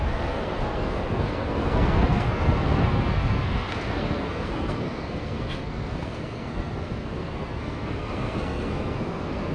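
Wind buffeting the microphone over the steady wash of surf. It is gustier in the first few seconds, then settles.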